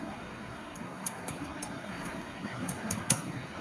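Computer keyboard keys clicking as a password is typed: several separate keystrokes, unevenly spaced, over a faint steady background hiss.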